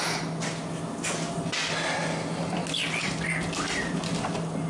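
A Stihl RB 200 pressure washer being handled and tipped back upright on a work table: a knock at the start, rustling and scraping as it is moved, some clicks, and a thump near the end. A steady low hum runs underneath.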